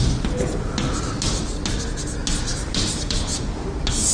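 Chalk writing on a chalkboard: a string of sharp taps and short scratches as letters are chalked, then a longer scraping stroke near the end as the word is underlined.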